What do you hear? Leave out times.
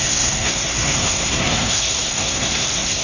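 Plug-in electric motor of a homemade K'nex lawn mower running steadily with a high whine, its spinning blade cutting through grass.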